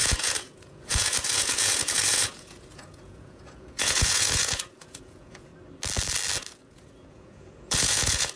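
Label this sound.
MIG welder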